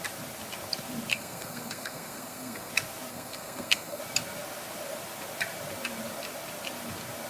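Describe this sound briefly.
Keys of a small handheld calculator being pressed with a pen tip while numbers are entered.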